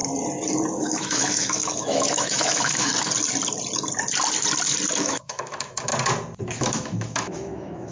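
Water running and splashing as a face is washed with the hands, cutting off suddenly about five seconds in, followed by a few light clicks and knocks.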